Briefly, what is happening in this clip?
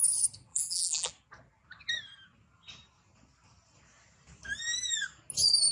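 Infant long-tailed macaques crying in distress: repeated short, high-pitched squeals that each rise and fall.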